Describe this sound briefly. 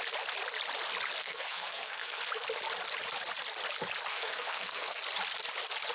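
Choppy water lapping and splashing against the hull of a moving Elie Sound 100 recreational kayak, with many small sharp splashes and drips from paddle strokes.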